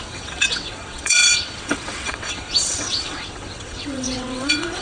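Metal spoons clinking on ceramic plates during a meal: a few sharp ringing clinks, the loudest about a second in. Birds chirp faintly, and a short hum-like voice sounds near the end.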